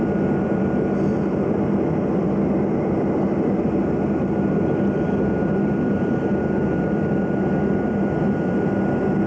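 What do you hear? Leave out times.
Steady, even engine and airflow noise inside an airliner cabin at cruise, loudest in the low-middle range, with a thin steady high tone running above it.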